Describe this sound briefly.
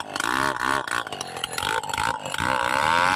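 Chainsaw running hard, cutting into a large rain tree trunk.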